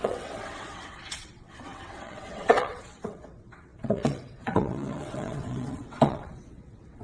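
Wooden drawers sliding in and out of a wooden desk: wood rubbing on wood, with several sharp knocks as the drawers bump shut.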